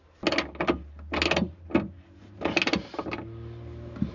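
Metal hardware clinking and scraping as a flat washer, lock washer and nut are fitted by hand onto a bow cleat's mounting bolt: a string of short, irregular clicks, over a steady low hum.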